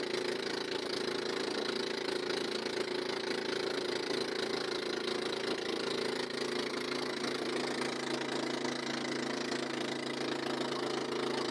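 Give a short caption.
Small outrigger fishing boat's engine running at a steady speed, an even drone that does not change.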